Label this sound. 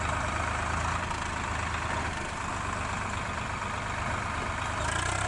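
tractor engine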